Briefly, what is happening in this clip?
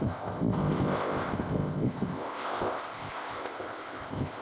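Wind buffeting the microphone in irregular gusts, over small waves washing on the shore.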